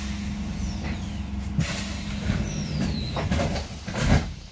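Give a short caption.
Light-rail car's steady low electrical hum.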